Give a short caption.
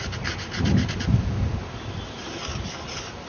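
Scratching and rubbing on the surface of a jarrah log as a line is marked along it against a metal square, in short runs of quick strokes.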